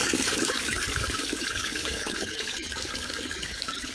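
Washing machine waste water pouring from an outside waste pipe and splashing onto a drain grate in a steady rush, running freely with no blockage. The rush eases slightly, then stops suddenly near the end.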